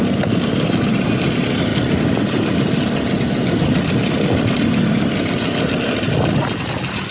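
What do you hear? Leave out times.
A 48 SPL outboard motor running steadily at low speed, mixed with wind and sea noise.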